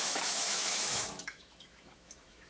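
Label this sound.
tap and knife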